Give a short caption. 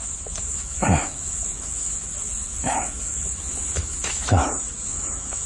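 Steady high-pitched chirring of crickets.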